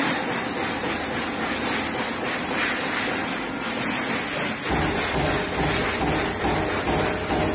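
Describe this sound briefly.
Trumpf Trumatic 500 CNC punch press punching sheet steel.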